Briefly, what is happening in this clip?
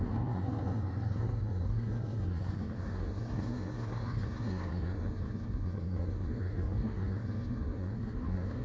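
Freight train passing at close range.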